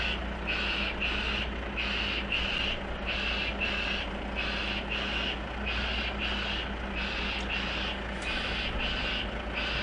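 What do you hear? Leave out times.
Heavy-haulage truck engine running slowly under load.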